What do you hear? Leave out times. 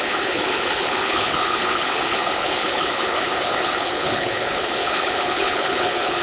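Hand-held hair dryer running steadily, blowing air through damp hair as it is dried and styled by hand.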